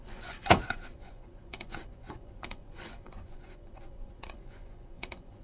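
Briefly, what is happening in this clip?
Typing on a computer keyboard: irregular key clicks.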